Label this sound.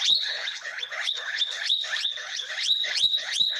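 sheep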